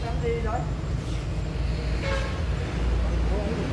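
A steady low rumble of motor-vehicle traffic, with short fragments of speech over it.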